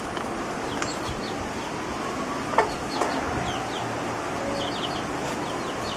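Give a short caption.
A hen and her chicks: the chicks peep in short, high cheeps all through, with a few louder clucks from the hen.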